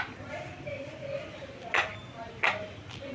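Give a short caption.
Bubbles of a silicone pop-it fidget toy being pressed in by a finger, each giving a short sharp pop. About nine pops at uneven intervals.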